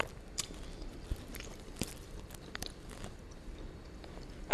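A person chewing food close to the microphone, with scattered soft mouth clicks and one sharper click near the end.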